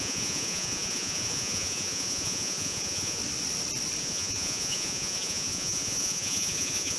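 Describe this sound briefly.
Steady, high-pitched insect chorus droning without a break.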